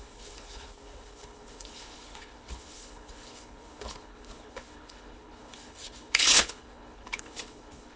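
Paper cards and envelopes being handled and shuffled on a table, a soft rustling with a few light taps and one short, loud rustle of paper about six seconds in.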